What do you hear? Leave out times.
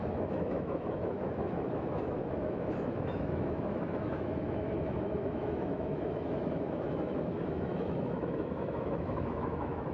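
Freight train cars rolling steadily across a short steel girder bridge.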